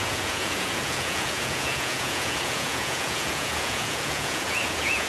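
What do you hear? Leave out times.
Waterfall cascading down rock ledges: a steady, even rushing of falling water.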